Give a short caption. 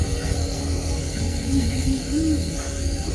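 A low steady hum with a thin high hiss.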